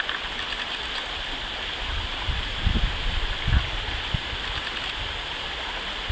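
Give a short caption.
Steady rush of a flowing stream.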